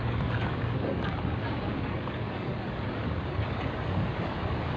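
Steady rushing and sloshing of floodwater churned by a container truck's wheels, with a low steady engine hum underneath.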